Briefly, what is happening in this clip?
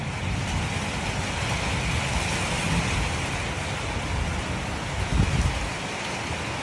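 Strong storm wind blowing.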